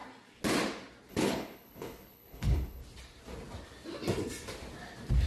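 Balloons in a balloon garland arch being popped one after another: about six pops in six seconds, three of them sharp, loud bangs and the others duller thuds.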